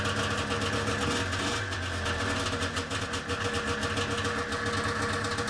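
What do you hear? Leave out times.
1989 Arctic Cat El Tigre 440 snowmobile's two-stroke engine running steadily at idle in a garage.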